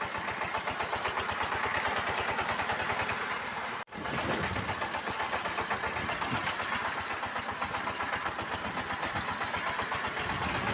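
Changfa single-cylinder diesel engine of a bhutbhuti motor van running under way with a rapid, even chugging. The sound drops out for an instant about four seconds in and again near the end.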